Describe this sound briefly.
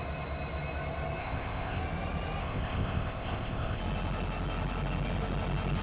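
Norfolk Southern diesel locomotives hauling empty covered hoppers, approaching slowly and getting steadily louder.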